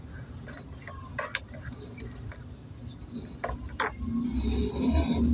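Metal spoon stirring a drink in a ceramic mug, clinking against the mug's sides at irregular moments. Near the end the stirring becomes a steadier scraping swish.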